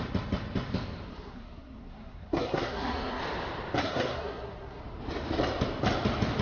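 Paintball markers firing in quick runs of sharp pops, several a second, with the shots echoing around the hall; the pops come thick at the start, ease off, and pick up again near the end.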